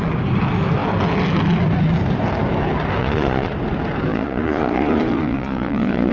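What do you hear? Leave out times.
F-15 fighter jet's twin engines running in afterburner during a display pass: loud, steady jet noise that comes up sharply a moment in and holds at full strength.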